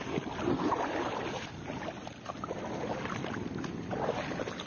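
Water sloshing and splashing close to the microphone, an uneven rushing noise with no steady rhythm.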